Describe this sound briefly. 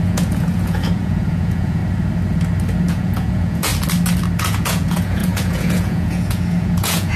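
Clear packing tape being handled and pulled from its roll: scattered sharp clicks and crackles.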